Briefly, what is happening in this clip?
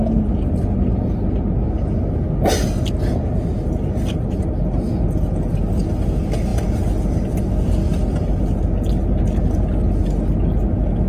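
Steady low rumble inside a parked car's cabin.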